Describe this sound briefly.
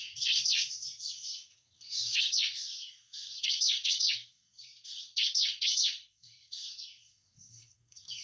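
Caged bar-winged prinia (ciblek) singing.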